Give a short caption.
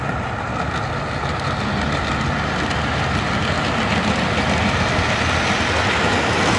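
O gauge model passenger train running along the layout track: a steady rolling rumble of wheels and motor that grows louder as the train comes closer.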